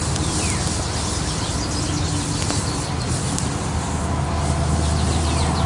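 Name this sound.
campfire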